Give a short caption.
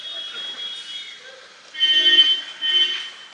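A high-pitched steady tone, alarm- or whistle-like, sounds in several stretches.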